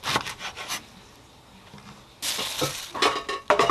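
Kitchen knife cutting through the root end of a bunch of enoki mushrooms and knocking on a wooden cutting board. After a pause comes a short rustle, then a run of knocks and handling noises as the mushrooms are pulled apart.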